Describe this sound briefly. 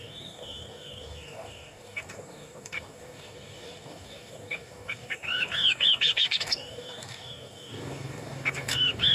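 Chestnut-capped babbler singing.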